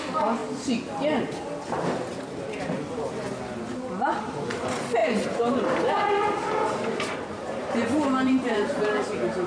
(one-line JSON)
{"title": "hjärta to hjärta, huge 2nd hand boutique", "latitude": "58.43", "longitude": "15.61", "altitude": "38", "timezone": "GMT+1"}